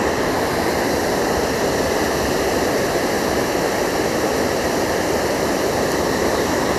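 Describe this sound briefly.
Water pouring over a low concrete river weir: a steady, unbroken rush.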